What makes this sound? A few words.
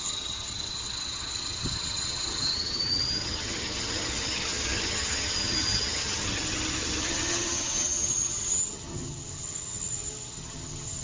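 RC helicopter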